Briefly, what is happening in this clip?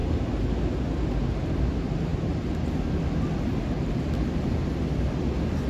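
Downtown street ambience.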